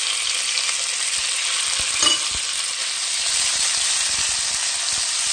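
Thin-sliced raw beef sizzling in hot oil with browned garlic, stirred about with a wooden spatula. A brief knock about two seconds in.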